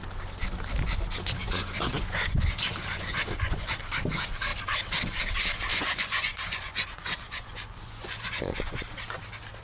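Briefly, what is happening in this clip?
American bully puppies panting and scuffling about.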